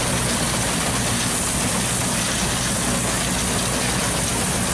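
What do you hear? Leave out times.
John Deere 4400 combine running under load while cutting soybeans. Its engine and threshing machinery make a steady mechanical drone with a low hum.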